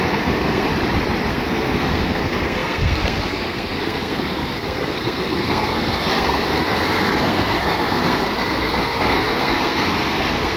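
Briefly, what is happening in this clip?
Ocean surf breaking and washing over the shallows in a steady rush, with wind buffeting the microphone.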